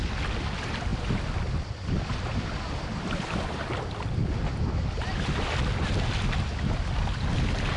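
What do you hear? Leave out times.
Wind buffeting the microphone over the rushing wash of sea waves.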